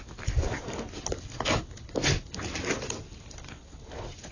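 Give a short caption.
Hands squishing and stretching a large mass of glossy slime mixed with foam beads: irregular sticky clicks, pops and crackles in clusters, with a few short pauses.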